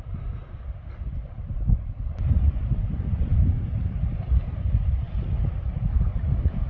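Wind buffeting a mobile phone's microphone: an uneven low rumble that gusts harder from about one and a half seconds in.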